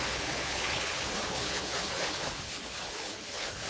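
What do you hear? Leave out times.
Water from a garden hose spraying onto a car's soapy hood, a steady hiss and spatter on the paint as the suds are rinsed off.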